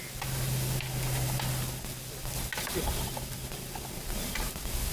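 Wooden sticks clacking together in a mock sword fight: a dozen or so sharp, irregular knocks. A steady low hum runs under the first half.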